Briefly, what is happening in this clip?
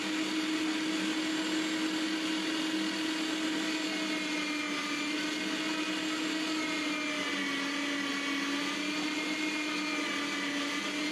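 HOMGEEK electric meat grinder's motor running steadily while grinding carrots, a strong whine whose pitch sags slightly a couple of times as carrots are pushed through the grinding head.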